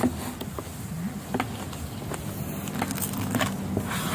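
Kitchen knife cutting into the roasted skin of a whole stuffed chicken: a few sharp crackles, the loudest about a quarter second in, then a rasping sawing sound starting near the end.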